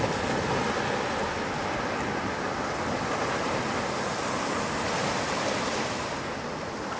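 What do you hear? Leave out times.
Small waves breaking and washing up a sandy beach.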